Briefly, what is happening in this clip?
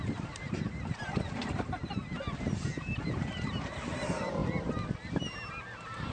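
A large flock of gulls calling, many short rising-and-falling cries overlapping without pause, over a low rumble.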